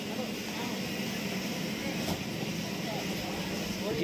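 Steady machine drone with a rushing, blower-like noise from a mechanical bull ride running, together with the air blower that keeps its inflatable landing mat filled.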